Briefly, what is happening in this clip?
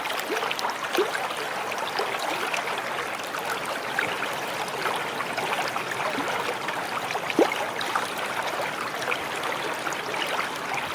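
Steady rush of a stream tumbling over rocks.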